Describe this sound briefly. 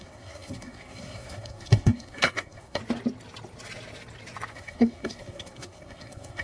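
Kitchen clean-up sounds: dishes and other items knocking and clattering at a sink, with water splashing and sloshing in it, over a steady low hum.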